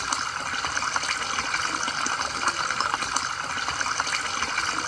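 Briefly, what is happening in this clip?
Aquarium sponge filter bubbling steadily, air rising up its lift tube and splashing at the surface, with a constant fine crackle of bursting bubbles.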